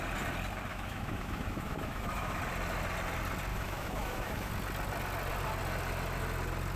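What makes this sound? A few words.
winch engine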